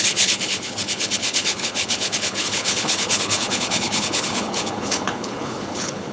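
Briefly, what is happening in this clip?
Grime being scrubbed off the aluminium crankcase of a 1958 Harley-Davidson Sportster engine with a small hand tool.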